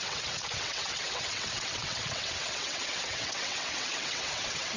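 Steady rain falling on an orchard: an even hiss with scattered faint ticks of drops, some of them dripping from the edge of a shelter's roof.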